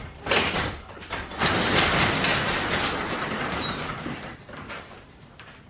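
Sectional garage door being lifted open by hand: a couple of clanks near the start, then the door rattles and rumbles up its tracks for about three seconds, fading out as it reaches the top.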